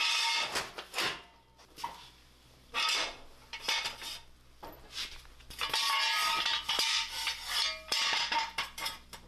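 Steel jack stands and a floor jack clanking and clinking as a go-kart is jacked up and set on stands: a run of irregular metallic knocks and rattles, some ringing briefly.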